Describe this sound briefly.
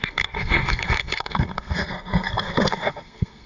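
Handling noise on an action camera.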